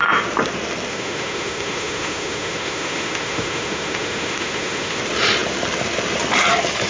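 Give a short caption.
Diced onion and garlic sizzling in olive oil in a stainless steel pan over medium heat. A slotted spatula scrapes and taps the pan a few times.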